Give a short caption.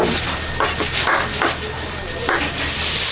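A large kitchen knife chopping boiled pork offal on a cutting board.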